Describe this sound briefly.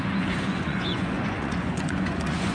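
Water from a street hand pump running into a red plastic bucket, a steady rush.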